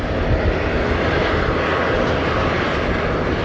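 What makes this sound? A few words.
jet engine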